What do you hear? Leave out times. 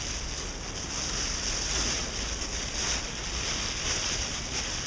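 Thin plastic bag rustling and crinkling as gloved hands work it over and around a plant. The crackle comes and goes irregularly.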